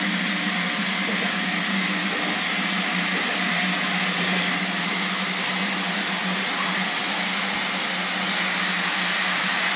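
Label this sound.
CNC machine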